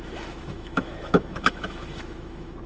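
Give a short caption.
Inside a car: a steady engine hum with a few sharp clicks and knocks in the cabin.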